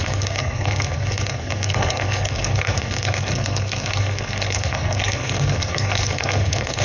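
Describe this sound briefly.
Slices of common stinkhorn egg frying in a pan: a steady crackling sizzle made of dense fine pops, with a few louder pops, over a low steady hum.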